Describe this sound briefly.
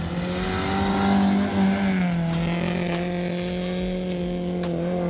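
Toyota Corolla folkrace (jokkis) car's engine running hard at high revs on a gravel track, its pitch holding steady and rising and falling a little as the car drives around.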